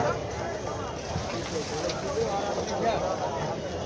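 Background chatter of several people talking at once, no single voice standing out, with a brief knock right at the start.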